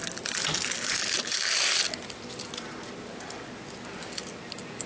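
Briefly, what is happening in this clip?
Plastic wrapping crinkling and rustling in the hands.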